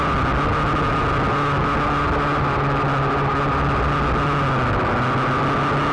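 Syma X8C quadcopter's four brushed motors and propellers running in flight, picked up loud and close by the drone's own onboard camera: a steady high whine over a lower hum.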